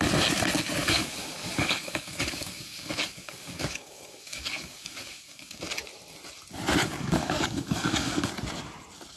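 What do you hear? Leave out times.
Snowshoe footsteps crunching in deep snow, with a gear-loaded tarp dragged over the snow on ropes.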